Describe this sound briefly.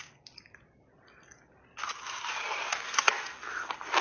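A few faint clicks.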